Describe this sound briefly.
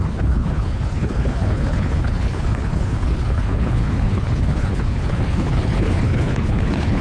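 Wind rushing over a downhill skier's action-camera microphone, a steady low rumble that grows a little louder as the skier gathers speed.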